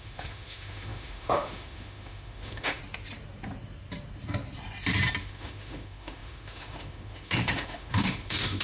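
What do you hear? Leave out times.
Scattered small clicks and knocks of tools and a circuit board being handled.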